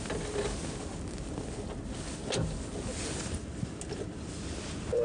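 Flashlight being handled in its mount beside the seat: a few light clicks and one sharp knock about two and a half seconds in.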